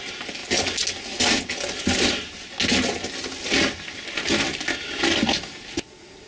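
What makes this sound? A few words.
footsteps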